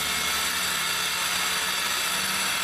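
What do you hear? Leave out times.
A power tool running steadily, a loud, high hissing whine with a faint low hum under it.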